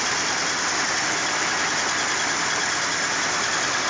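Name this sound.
truck engine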